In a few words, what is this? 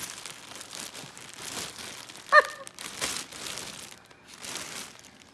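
packaging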